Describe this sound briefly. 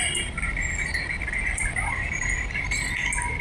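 Outdoor garden ambience: a steady high insect-like trill, with scattered short bird chirps and a constant low rumble underneath.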